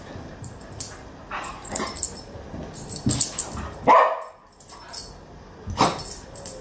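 Working cocker spaniel barking several times, the loudest a single sharp bark about four seconds in that drops in pitch, with another near the end.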